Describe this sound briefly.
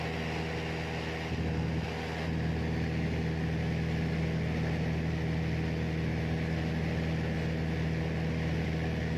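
Propeller plane's engine running steadily at cruise, heard from inside the cabin: a constant hum with the rush of air over the fuselage.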